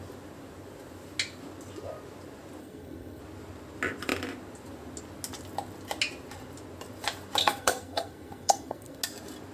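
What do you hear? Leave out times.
Kitchen clatter.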